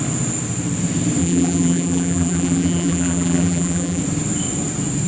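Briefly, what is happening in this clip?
Insects chirring in the background.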